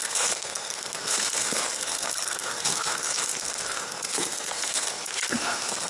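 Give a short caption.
Campfire of a burning cardboard box and dry sticks crackling, with irregular sharp pops throughout.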